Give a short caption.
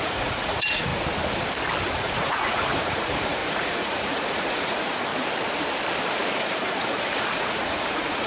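Shallow stream running over rocks, a steady water noise.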